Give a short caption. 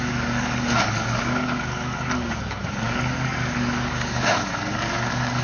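Riding lawn mower's engine running under heavy load as its blades cut through brush and saplings. The engine pitch sags and recovers several times, with sharp snaps of woody growth hitting the deck.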